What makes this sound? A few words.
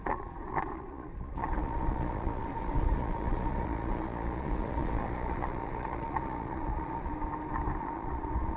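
rain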